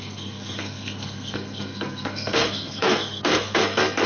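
Teaspoon stirring thick homemade mustard paste in a small jar: soft scraping at first, then from about halfway a quick run of about seven sharp knocks of the spoon against the jar.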